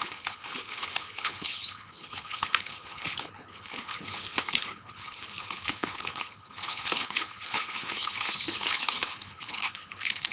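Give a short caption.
Plastic parcel packaging crinkling and rustling as it is cut open with scissors and pulled apart, with irregular sharp snips and crackles.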